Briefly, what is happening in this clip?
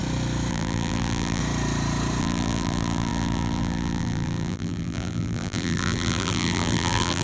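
Honda 250 four-wheeler engine running as it is ridden, its note rising and falling as the throttle is opened and eased off.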